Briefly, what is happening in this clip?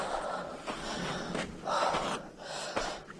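A hiker breathing hard.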